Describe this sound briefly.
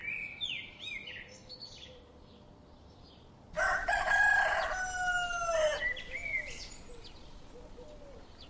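Farmyard sounds.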